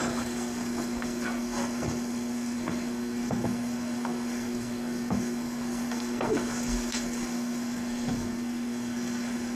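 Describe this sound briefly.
A steady low hum, with scattered light clicks and knocks.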